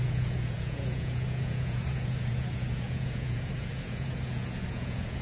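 Steady low rumble of nearby road traffic with an even hiss and a thin, steady high whine over it.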